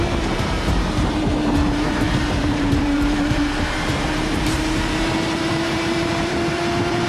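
Motorcycle engine running at a steady highway cruise, its note dipping slightly in pitch and rising again near the end, under heavy wind rush.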